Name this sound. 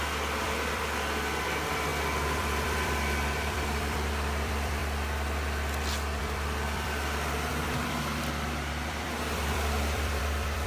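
skid steer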